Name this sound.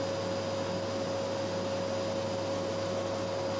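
vacuum cleaner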